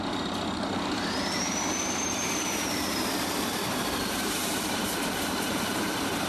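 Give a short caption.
Electric rebar cutting machine running steadily as bundles of steel reinforcing bars are fed through it.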